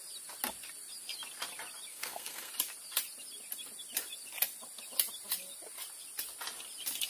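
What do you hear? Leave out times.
Large knives chopping and splitting bamboo strips: irregular sharp knocks and cracks, sometimes in quick runs.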